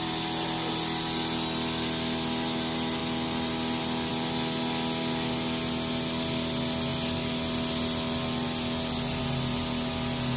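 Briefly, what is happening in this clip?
A machine running steadily with a hiss and a humming whine made of several steady tones.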